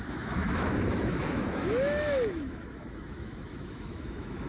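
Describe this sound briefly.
Sea waves surging and breaking over the rocks at the foot of a seawall.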